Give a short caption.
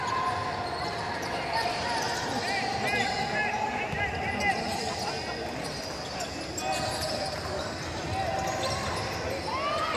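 Basketball being dribbled on a hardwood court during live play, with short sneaker squeaks and a steady murmur of crowd voices echoing in the gym.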